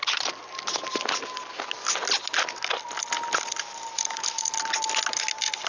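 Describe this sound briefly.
Hand socket ratchet and other metal tools clicking and clinking in irregular short bursts as bolts are worked by hand.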